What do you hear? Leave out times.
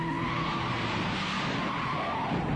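Cars in a chase: engines revving and tyres squealing as they skid through turns.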